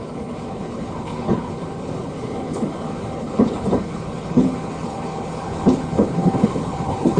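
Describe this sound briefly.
A slow-moving rake of passenger coaches rolling into a platform, with a steady low rumble and a thin steady squeal, plausibly the wheels on the curve.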